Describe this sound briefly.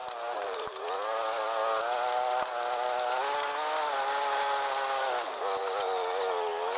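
Quad bike engine heard from on board, its pitch rising and falling again and again as the throttle is opened and closed over rough trail.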